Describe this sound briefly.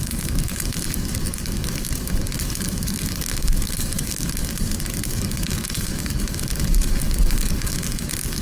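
Wood bonfire crackling and popping: dense, irregular snaps over a steady low hiss of burning.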